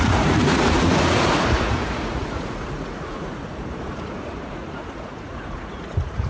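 Small waves washing on a beach. The surf swells about half a second in and then fades. Wind buffets the microphone at the start, with one short thump near the end.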